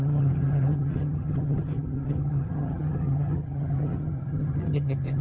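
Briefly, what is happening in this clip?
Steady low drone of a car ferry's engines under way, with wind on the microphone and passengers' voices.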